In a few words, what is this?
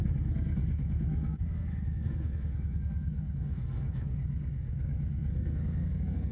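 motorcycle engine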